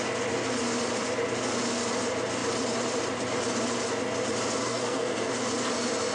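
Metal lathe running with a steady whine as a center drill in the tailstock drill chuck feeds into a casting spinning in the three-jaw chuck.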